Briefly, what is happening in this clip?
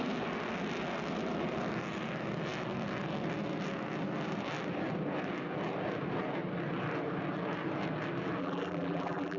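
Twin EJ200 turbofan engines of a Eurofighter Typhoon FGR4 making a loud, steady jet roar in display flight.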